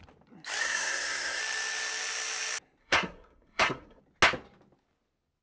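A steady mechanical hiss with a held tone for about two seconds, then three sharp hammer blows on metal about two-thirds of a second apart, each ringing briefly. They are part of the work to free the Reliant engine's aluminium cylinder head, which has seized onto its steel studs.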